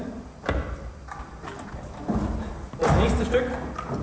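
Indistinct talking with a few low thumps.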